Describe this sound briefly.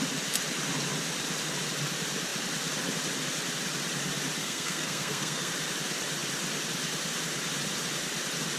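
Small stream running steadily over rocks into a pool, an even rushing hiss.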